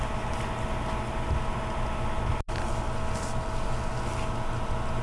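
Steady background noise of the recording microphone: an even hiss with a low electrical hum and a thin steady tone. It cuts out completely for a split second about two and a half seconds in.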